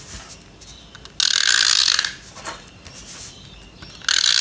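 Snail adhesive tape runner drawn across cardstock in two strokes of about a second each, the first about one and a half seconds in and the second near the end, laying a line of glue dots.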